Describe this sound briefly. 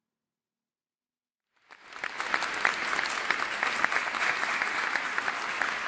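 Audience applauding.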